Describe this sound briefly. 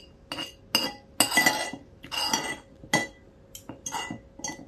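Metal spoon and fork clinking and scraping against a plate: about fifteen short clinks and scrapes.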